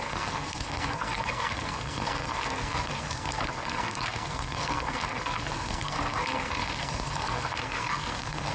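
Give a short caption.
Dishwasher running its wash, heard from inside the tub: water sprayed against the racks and walls in a steady rush, with many small ticks of droplets striking the camera, over a low steady rumble.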